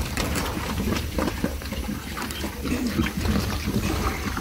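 Pigs grunting now and then with short low grunts, with scattered small clicks and wet sounds as they root and feed in the mud.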